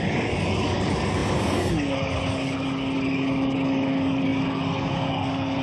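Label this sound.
vehicle engine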